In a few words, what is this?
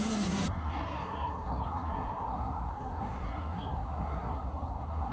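fishing reel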